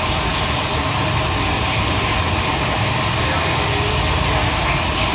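Street-food stall ambience: a steady noisy hum from the stalls and road, with a few short clinks near the start and again about four seconds in.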